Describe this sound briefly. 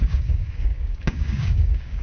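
Aerial firework shells bursting in a rapid, continuous barrage: many sharp cracks over a steady deep booming that never lets up.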